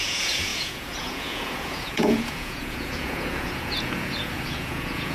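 A single sharp wooden knock about two seconds in, as a log strikes another log while being shifted in a pile. It sounds over a faint steady outdoor background hiss.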